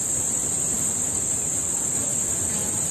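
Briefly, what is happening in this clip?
Chorus of meadow insects chirring: one steady, high-pitched drone that holds without a break.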